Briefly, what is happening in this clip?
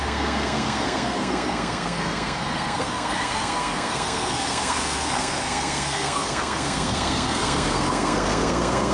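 Diesel double-decker bus engine pulling past close by in street traffic.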